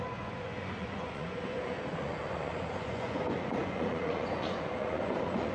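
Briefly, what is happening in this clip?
SBB IC 2000 double-deck train rolling past, cab car first.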